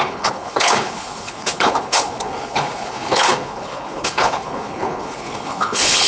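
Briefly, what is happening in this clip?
Splice-crimping machine with a rotary table at work: sharp mechanical clacks and knocks, two of them loud.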